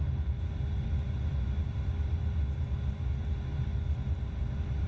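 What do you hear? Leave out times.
Cockpit drone of an Evektor SportStar light sport aircraft in flight: its Rotax 912 flat-four engine and propeller running steadily at cruise, a deep hum with a few steady tones above it.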